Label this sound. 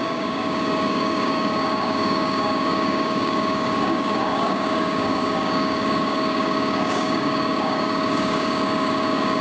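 electric locomotive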